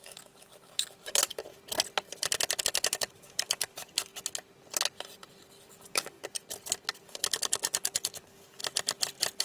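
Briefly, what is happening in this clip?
Chef's knife chopping white cabbage on a wooden cutting board: quick runs of sharp knocks of the blade on the board, with short pauses between the runs.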